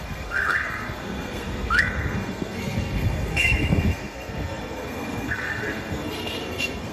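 Busy city street noise: a steady traffic rumble, broken by three short rising chirps and two brief high, horn-like toots.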